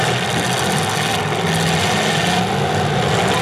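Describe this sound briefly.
Engines of several demolition derby cars running and revving together in a steady, loud din.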